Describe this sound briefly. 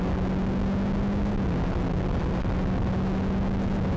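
A Skip Barber formula race car's engine running hard, recorded onboard so loud that it is near clipping, with a thick rush of wind and road noise.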